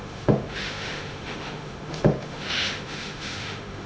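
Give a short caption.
Hands kneading soft kömbe cookie dough in a plastic bowl: soft, irregular squishing and rubbing strokes.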